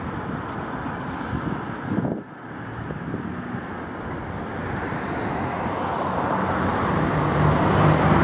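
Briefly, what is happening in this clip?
T3-VPNP modernized Tatra T3 tram rolling along the track.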